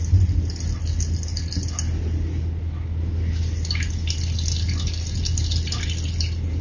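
Cucumber juice dripping and trickling into a glass bowl as grated cucumber is squeezed by hand in a cloth; faint, irregular drips.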